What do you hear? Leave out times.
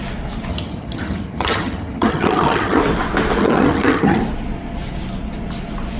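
Handling noise from unpacking a projector's power adapter and cable: scattered light knocks and rustling.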